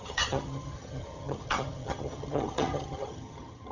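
Espresso machine's water tank and filter being handled and set back into the machine: four or so separate hard clicks and knocks.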